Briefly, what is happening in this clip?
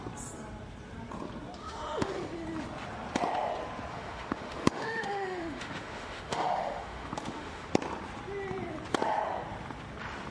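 Tennis rally on a clay court.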